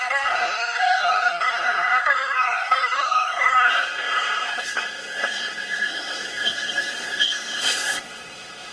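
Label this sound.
train horn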